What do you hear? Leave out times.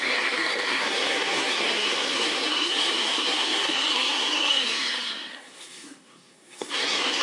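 Small electric mini food chopper chopping shallots and garlic, run in two bursts.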